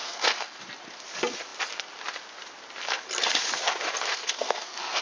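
Irregular rustling, scraping and light knocks of a chicken-wire cover being worked loose and lifted off a garden bed.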